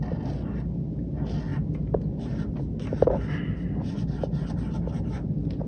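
Felt-tip marker drawing on lined spiral-notebook paper in many short strokes as a cloud outline is sketched, over a steady low room hum.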